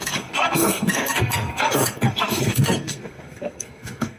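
Noisy eating: irregular wet chewing, slurping and smacking sounds, with a few brief low grunts.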